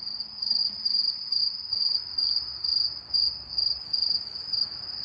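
A cricket trilling: one steady, high, shrill note that swells about twice a second, over a low background hum.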